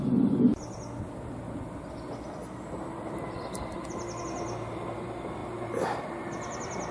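Outdoor ambience: after a short low noise in the first second, short high buzzy chirps recur every second or two over a faint steady low hum.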